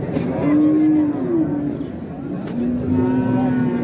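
Cattle mooing: two long calls, the first about half a second in, the second lower and held for about the last second and a half.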